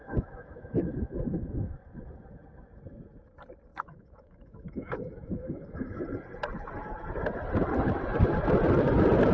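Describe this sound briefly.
Riding noise from an e-bike on wet pavement: wind on the microphone and tyre hiss with scattered small knocks.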